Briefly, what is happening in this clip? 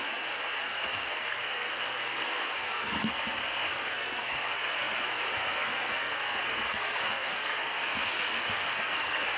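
Steady rush of water over a shallow river riffle.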